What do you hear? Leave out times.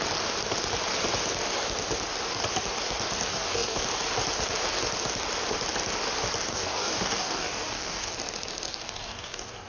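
Gauge One model coaches rolling on garden-railway track: a steady noise of many small wheels on the rails.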